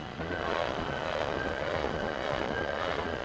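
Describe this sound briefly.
An NS Sprinter electric passenger train passes over a level crossing at speed.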